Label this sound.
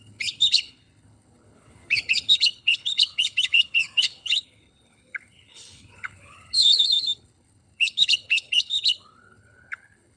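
magpie-robin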